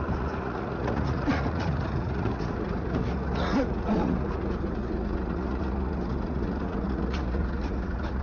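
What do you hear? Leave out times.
Vehicle engine running with a steady low rumble, heard from inside the vehicle as it sets off.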